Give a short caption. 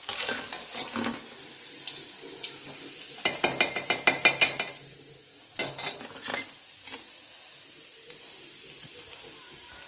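Sabudana vadas sizzling steadily in hot oil in a steel kadhai, with clusters of metal clinks and scrapes as a perforated steel slotted spoon lifts the golden, crisp vadas out and knocks against the pan and a steel plate.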